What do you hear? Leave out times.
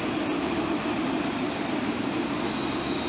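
Alstom Citadis electric tram approaching and passing close by on its street-level track, with the hum of its electric drive and the rolling of its wheels on the rails.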